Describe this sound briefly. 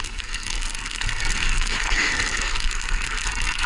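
A snowboard sliding down a snowy ski run.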